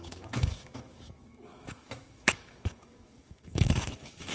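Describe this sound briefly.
Handling noise from a clip-on lavalier microphone being fitted onto a shirt: irregular rustling and rubbing against fabric, broken by sharp clicks and knocks.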